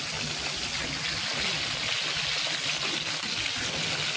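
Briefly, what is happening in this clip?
Shallow oil sizzling steadily around banana-leaf-wrapped chicken parcels frying in a pan.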